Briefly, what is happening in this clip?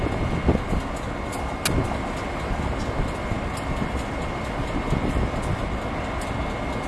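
Steady rumble of distant vehicles, an Acela train moving through the rail yard and road traffic beyond, with wind buffeting the microphone and a thin steady high tone.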